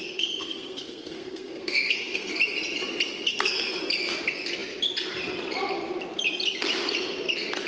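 Badminton doubles rally: rackets striking the shuttlecock with sharp cracks while players' shoes give short, high squeaks on the court mat, many times in quick succession, over a steady low hum.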